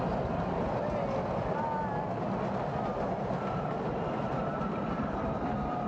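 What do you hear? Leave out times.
A small train running on the track, with a loud steady rumble and rattle of wheels and cars and a few thin squeals on top.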